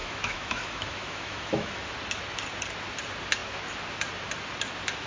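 Metal spoon clicking and scraping against a ceramic bowl as a breadcrumb mixture is stirred, a light, slightly irregular tapping of about three clicks a second.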